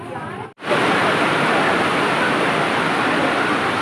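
Heavy rain pouring, a loud, even rush that starts abruptly after a brief dropout about a second in, with voices under it.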